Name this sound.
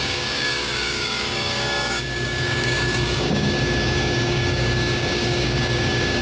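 table saw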